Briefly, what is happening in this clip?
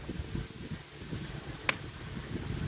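Hoof nippers snipping through a horse's hoof wall during a trim.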